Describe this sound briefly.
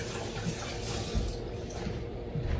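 Kitchen sink tap running steadily while gloved hands are rinsed under it, with a few faint knocks.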